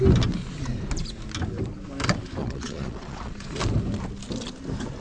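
Irregular knocks and light rattles around a landing net on a small boat's deck, over a steady wash of water lapping at the hull.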